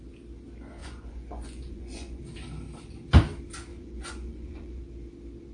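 Light clicks and rustles of kitchen handling over a steady low hum, with one sharp knock about three and a half seconds in.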